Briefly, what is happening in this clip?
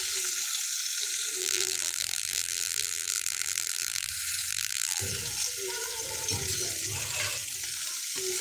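Raw mango slices frying in hot oil in an aluminium pot.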